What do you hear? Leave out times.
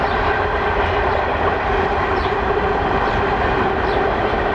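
Freight train rolling past, running steadily throughout.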